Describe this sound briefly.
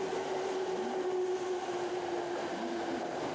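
Narita Express electric train pulling into the platform: steady rumble of wheels on rail, with a motor whine that slowly falls in pitch as the train slows.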